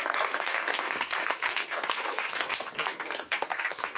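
Audience applauding, with dense clapping that thins out and fades near the end.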